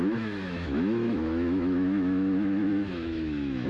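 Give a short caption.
A KTM SX-F 250 motocross bike's single-cylinder four-stroke engine is ridden hard. It revs up and drops off again and again.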